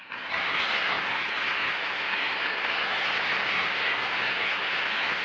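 Studio audience applauding: a few scattered claps, then steady applause from about half a second in.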